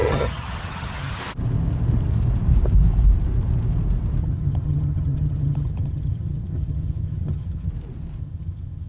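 Low rumble of a car driving, heard from inside the cabin, with a couple of thumps about three seconds in.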